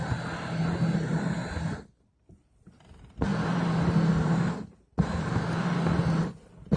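Electric foot massager running, heard from inside the machine among its kneading nodes: a steady motor hum and mechanical whir. It cuts out abruptly several times, the longest pause lasting over a second about two seconds in, as the rollers stop and restart.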